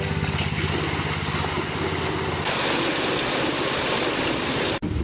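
Water gushing from a delivery hose down into a dug well, over a steady low mechanical hum. About two-thirds of the way through the hiss of the falling water grows louder and the hum fades, and near the end the sound cuts off abruptly.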